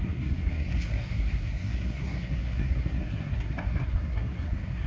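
Steady low rumble of a car's engine and tyres on the road, heard from inside the moving car.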